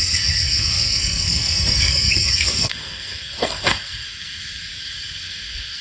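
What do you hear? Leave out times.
Insects chirring steadily, a continuous high-pitched buzz, over a low rumble.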